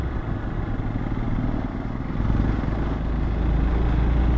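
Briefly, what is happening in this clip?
Hero XPulse 200's single-cylinder engine running steadily while the bike is ridden along at road speed, with wind rushing over the microphone.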